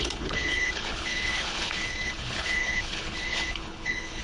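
A vehicle's reverse warning beeper sounding a regular series of short, high, steady beeps, about one every 0.7 s, over a low steady engine hum, as the vehicle backs up. A few clicks come just before the beeping starts.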